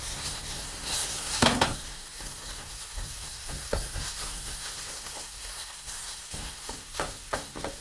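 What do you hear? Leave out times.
Food sizzling in a frying pan while being stirred.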